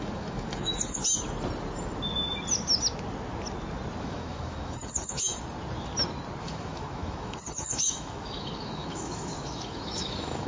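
Small wild songbirds calling: several short runs of four or five quick, high, falling chirps, with softer single notes between them and a faint steady hiss underneath.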